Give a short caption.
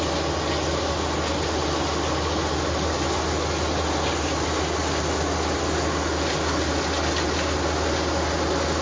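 John Deere 1450 CWS combine harvesting maize with an Olimac Drago six-row corn header: engine and threshing machinery running steadily as it passes, growing slightly louder.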